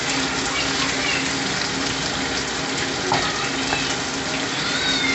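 Prawns sautéing in oil and spices in a frying pan, a faint steady sizzle over a low steady hum, with one light tap a little past halfway.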